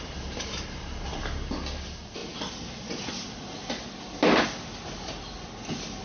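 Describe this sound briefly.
Camera handling noise: a few light knocks and clicks as the camera is picked up and moved.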